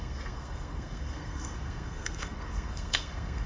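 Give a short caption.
A person chewing food close to the microphone, with a dozen or so sharp, irregular mouth clicks and lip smacks over a steady low background rumble.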